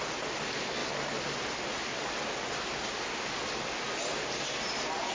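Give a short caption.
Steady rain falling outside, heard as an even hiss.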